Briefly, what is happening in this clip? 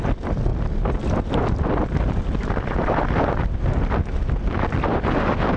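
Wind buffeting the action camera's microphone as a mountain bike rides down a loose gravel and rock track, with the rattle and knocks of tyres and bike over the stones.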